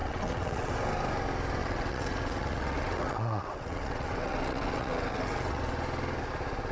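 TVS Apache RR310's single-cylinder engine running as the motorcycle moves off at low speed, easing off briefly about three and a half seconds in before pulling on steadily.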